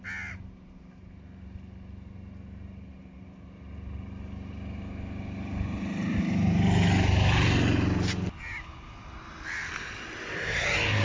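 Motor vehicles passing by, one after another: the first swells up and fades about seven and a half seconds in, the second builds near the end. A crow caws briefly about half a second in.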